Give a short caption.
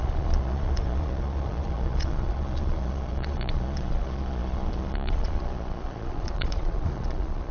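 Car engine hum and tyre road noise heard from inside the moving car. The low engine note steps up and down in pitch a few times with changes of speed, and faint scattered ticks sound over it.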